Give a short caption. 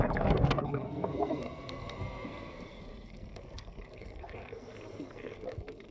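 Scuba diver's regulator exhaling underwater, recorded by an underwater camera.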